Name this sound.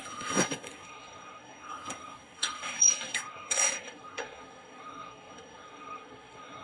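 machine hum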